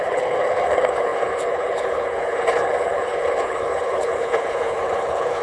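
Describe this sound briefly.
Hydraulic pump of an RC model Case CX85 rail excavator whining steadily, its pitch wavering slightly as the boom and grapple are worked.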